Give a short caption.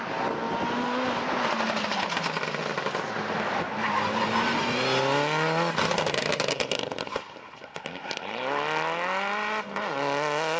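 Mitsubishi Lancer's engine revving hard again and again, its pitch climbing as it accelerates and falling back as it lifts off between the cones.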